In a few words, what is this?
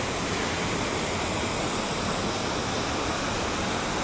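stream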